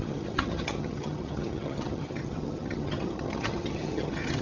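Scattered small, light clicks and taps of hands and a small screwdriver working at a plastic connector on a laptop motherboard, over a faint low hum.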